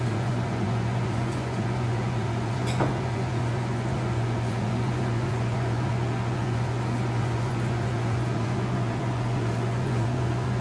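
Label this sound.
hum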